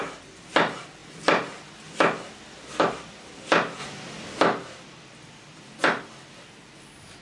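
Kitchen knife chopping a peeled potato on a wooden cutting board. The blade knocks against the board eight times, a little under once a second, and the chopping stops about five and a half seconds in.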